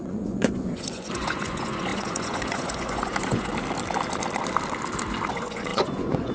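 Keurig Duo coffee maker brewing a single cup: a click about half a second in, then the pump running and hot coffee streaming steadily into a ceramic mug. The machine is pumping a full flow again after calcium buildup was flushed from the reservoir inlet.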